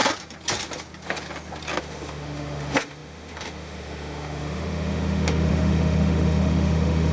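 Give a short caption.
Bobcat 322 mini excavator's diesel engine running under load.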